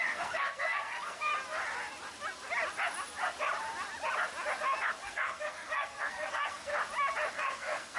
Sled dogs along the Dranse River 1945 Liddes, Suisse - Sled dogs ready to go
Recording near a little river over the bridge. Approx 10 dogs ready to tow a sleg. Its cold and the snow is on the pine and the flor. We can hear the small river.
Recording with zoom H1n and proced.